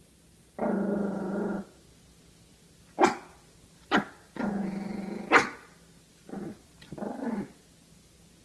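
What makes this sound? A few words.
dog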